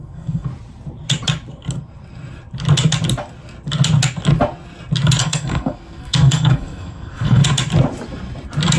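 Ratcheting pipe threader with a 1-inch die head worked on a galvanized steel pipe: a burst of ratchet clicks with each stroke of the handle, about once a second, seven strokes in all, as the die's teeth start to bite into the pipe.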